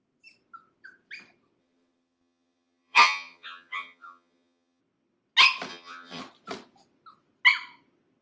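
Six-month-old pug puppy shut in a plastic crate, crying out in protest at being confined. First a few soft whines, then loud, shrill screaming yelps and barks in three outbursts, the last near the end.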